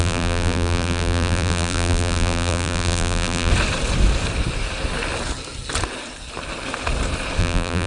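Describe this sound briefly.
Mountain bike riding fast down a dirt trail: tyres crunching over dirt and rocks, the bike rattling, and wind rumbling on the helmet camera's microphone.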